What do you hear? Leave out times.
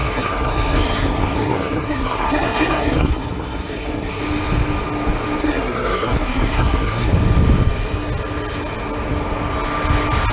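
Airport apron noise on an open rooftop.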